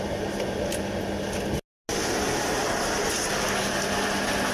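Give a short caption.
Steady airliner cabin noise: the rush of the air-conditioning with a constant low hum.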